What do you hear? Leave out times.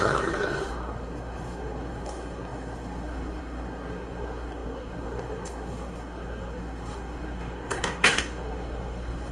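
A shot glass is set down on the table with a sharp click.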